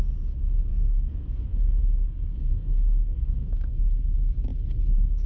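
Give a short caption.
Steady low rumble of a moving vehicle in motion, with a few faint clicks and knocks.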